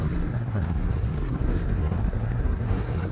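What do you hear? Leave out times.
Polaris RZR side-by-side racing off-road at speed: the engine runs hard under a steady noisy wash of wind and terrain.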